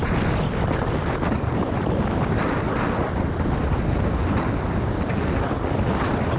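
Loud rushing wind buffeting a GoPro's microphone as the skier runs through deep powder, a heavy low rumble with the hiss of the skis through the snow.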